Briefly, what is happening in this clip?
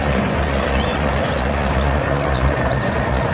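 A main battle tank driving, its engine and running gear making a steady low rumble with a noisy hiss over it.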